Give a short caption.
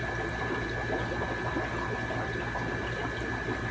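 Aquarium filter running: a steady trickle of moving water with a constant low hum and a faint high whine.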